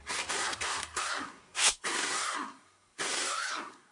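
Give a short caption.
Impact wrench zipping off a pickup's front-wheel lug nuts: a run of about six short loud bursts, each rising and falling in pitch as the wrench spins up and lets off.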